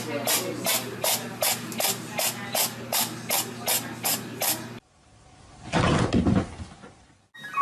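An even run of sharp clicks, about two and a half a second, over a steady low hum, which stops suddenly about five seconds in. A short muffled rustle follows, then a few notes of a tune near the end.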